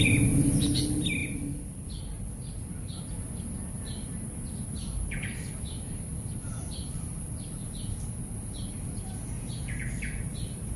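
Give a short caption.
Birds chirping, short calls repeating throughout, over a steady high-pitched hiss.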